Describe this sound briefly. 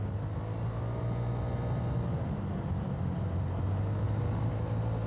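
Italjet Dragster 125 cc scooter running at motorway speed: a steady engine drone with wind and road noise, its pitch drifting slightly up and down.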